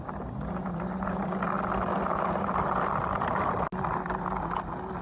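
Engine-like vehicle running: a steady low hum that glides up in pitch at the start and then holds, with a brief dropout about three and a half seconds in.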